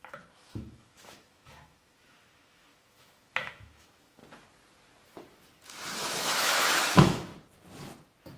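Wooden battens being shifted across metal rods, giving a few light knocks. About five and a half seconds in, a large wooden panel slides across the supports with a rushing scrape and lands with a heavy thump.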